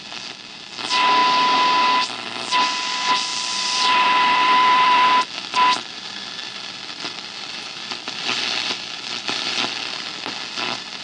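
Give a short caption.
Sanyo Campanetta radio's shortwave band hissing with static as it is tuned toward 5 MHz, the noise swelling and dropping as the dial moves, with a steady high whistle tone that comes and goes several times. No station comes in clearly, which the owner blames on the house's wire stucco walls blocking shortwave reception.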